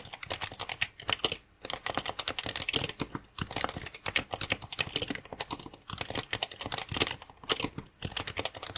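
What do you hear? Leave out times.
Fast, continuous typing on a Happy Hacking Keyboard (HHKB), a rapid run of key clacks broken by a few brief pauses. It is picked up by a smartphone headset microphone.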